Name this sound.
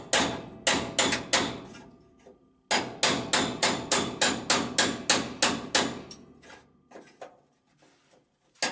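hammer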